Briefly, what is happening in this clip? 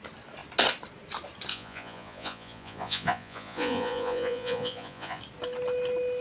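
Close-miked chewing of rice and chicken curry eaten by hand, with soft, scattered mouth clicks.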